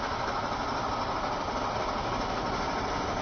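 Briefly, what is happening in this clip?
Nickel Plate Road 765, a 2-8-4 Berkshire steam locomotive, approaching under power.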